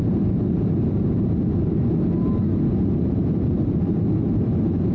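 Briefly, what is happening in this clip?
Steady low rumble of a jet airliner's cabin during the climb after takeoff: engine and airflow noise heard from a window seat, even and unbroken.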